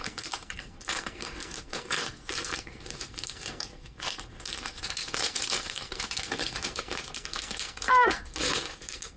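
Crinkling and rustling of vinyl stickers and clear plastic packaging being handled, in many short irregular strokes. About eight seconds in there is one brief, wavering squeak-like sound, the loudest moment.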